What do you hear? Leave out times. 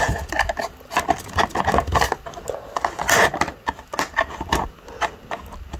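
Clear plastic blister packaging crinkling, crackling and clicking as it is handled, in irregular bursts with short pauses.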